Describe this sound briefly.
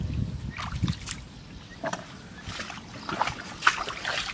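Shallow muddy water splashing and sloshing as feet and a hand move through it, in irregular bursts over a low rumble.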